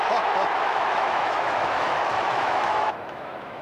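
Stadium football crowd cheering a goal, a loud even roar that cuts off suddenly a little over two and a half seconds in. A steady tone sounds through it shortly before the cut.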